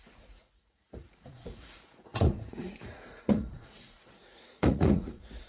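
Wooden cabinet doors knocking shut: several sharp knocks, the first about two and a half seconds in and the last two close together near the end.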